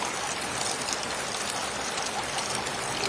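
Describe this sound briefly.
Water of a small waterfall pouring and rushing over rocks in a steady, even stream.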